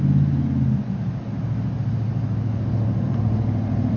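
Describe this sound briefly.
Car engine running at idle, a steady low hum heard from inside the car.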